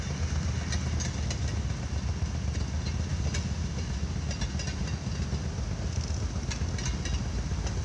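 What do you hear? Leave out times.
Railroad cars rolling past on the track: a steady low rumble, with occasional pairs of clicks as wheels cross rail joints.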